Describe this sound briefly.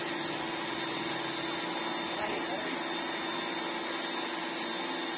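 Electric pressure washer running steadily, its motor humming under the hiss of the water jet as it blasts moss off concrete steps.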